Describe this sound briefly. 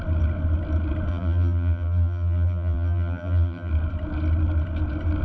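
Steady loud rumble of wind buffeting a handlebar-mounted GoPro on a mountain bike at racing speed, mixed with tyre and road noise on asphalt.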